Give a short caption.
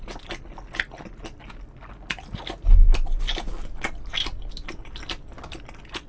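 Close-miked chewing of jjolmyeon noodles: quick, wet mouth clicks and smacks.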